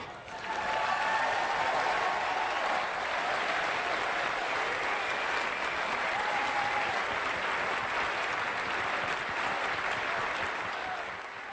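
A sung final note ends and a theatre audience breaks into applause, which holds steady and then fades out near the end.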